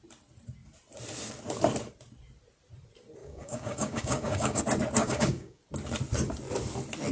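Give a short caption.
Scratching and rubbing on paper close to the microphone, in several bursts of quick strokes separated by short pauses.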